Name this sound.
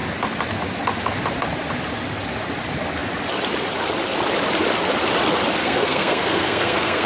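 stream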